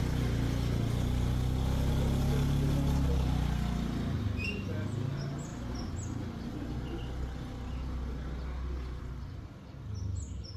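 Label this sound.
scooter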